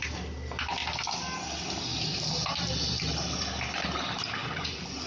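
Papdi puris deep-frying in hot refined oil in a kadhai: a steady sizzle with scattered sharp crackles and clicks as they are pressed down in the oil with a steel slotted spoon.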